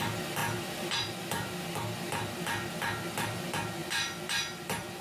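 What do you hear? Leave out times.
Hand hammer striking red-hot round steel bar on an anvil, forging the flat bit of a pair of blacksmith's tongs.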